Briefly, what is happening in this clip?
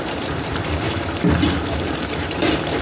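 A pot of coconut milk with papaya bubbling steadily on the stove.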